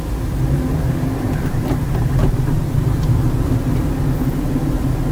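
Car driving along, heard from inside the cabin: a steady low rumble of engine and tyre noise.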